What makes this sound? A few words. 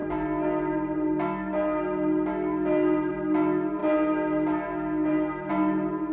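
church bell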